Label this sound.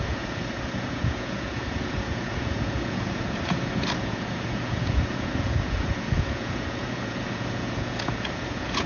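pen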